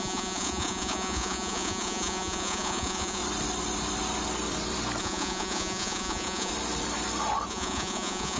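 High-pressure drain jetter running steadily, its engine-driven pump humming under a hiss of water, used to clear a blocked drain line.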